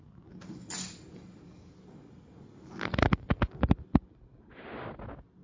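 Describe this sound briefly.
Sharp metallic clicks and rattling from hands working on a flat knitting machine's steel needle bed.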